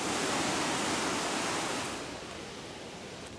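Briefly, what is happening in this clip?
Ocean surf washing in over rocks as a steady wash.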